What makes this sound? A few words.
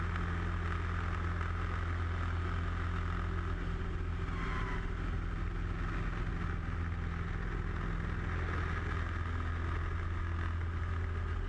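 aircraft engine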